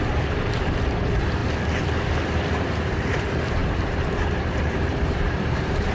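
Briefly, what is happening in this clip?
Racing jet skis running flat out on open water: a steady engine whine over a low rumble, with wind buffeting the microphone.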